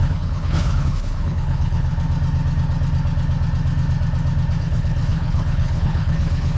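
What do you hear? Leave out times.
Motorcycle engine running steadily at low revs.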